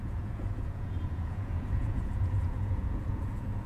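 Steady low background rumble with a faint steady high tone.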